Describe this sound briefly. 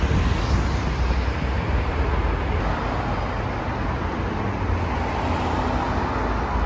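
Steady noise of city road traffic, cars passing on a busy multi-lane road, with a low rumble of wind on the microphone.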